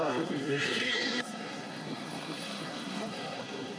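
A short, high-pitched wavering cry or laugh that cuts off abruptly about one and a half seconds in, followed by steady background crowd noise.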